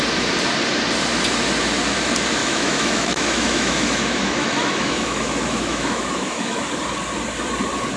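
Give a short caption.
Steady running noise inside a 1996 Breda LRV2 light rail car, an even rumble of wheels and motors.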